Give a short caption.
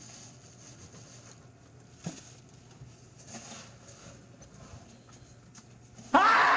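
A few faint knocks and shuffles.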